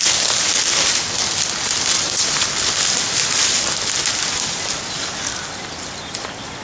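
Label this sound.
rustling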